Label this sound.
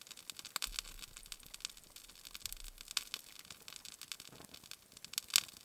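candle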